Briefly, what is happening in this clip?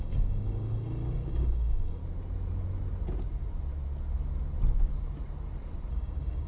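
Car driving on the road, recorded from inside the cabin: a steady low rumble of engine and tyre noise. A few short clicks or knocks break through.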